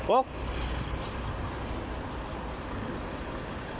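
A man's short rising call, like an 'eh?', about a third of a second in, over a steady low rumble.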